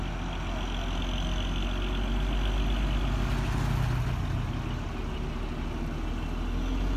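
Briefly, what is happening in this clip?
Heavy diesel truck engines.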